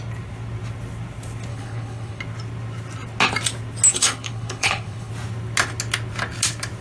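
Steel clamps and hand tools clinking and knocking against the cast-iron milling machine table as they are handled: about half a dozen sharp metallic clinks between about three and six and a half seconds in, one with a brief ring. Under them runs a steady low hum.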